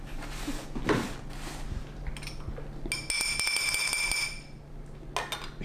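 Clinking and scraping on a metal feeding bowl with a spoon; about halfway through the bowl rings out with a high, steady tone for over a second amid rapid clinks, and a sharp knock follows.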